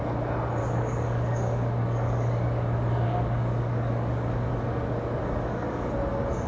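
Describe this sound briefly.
Subway station ambience with no train present.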